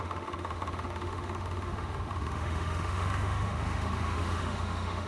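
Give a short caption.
Swaraj tractor's diesel engine running while the tractor drives off, heard close up from the driver's seat.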